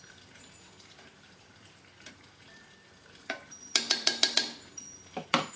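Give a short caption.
Metal clanking on a cast iron Dutch oven.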